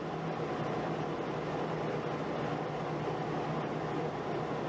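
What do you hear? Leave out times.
Diesel engine and hydraulics of a Liebherr R 950 Demolition long-front excavator working steadily under load, a continuous even drone with no distinct bangs.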